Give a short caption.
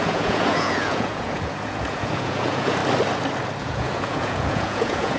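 Small waves breaking and washing up a sandy shore, the surf rising and falling in irregular surges.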